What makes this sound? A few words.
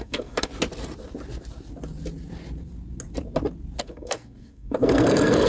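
sewing machine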